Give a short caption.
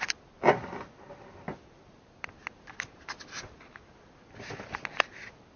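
Light handling noise: scattered small clicks, taps and brief rustling scrapes, a dozen or so short sounds with quiet between them, from plastic being touched and moved close to the microphone.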